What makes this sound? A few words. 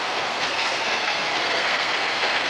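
passenger train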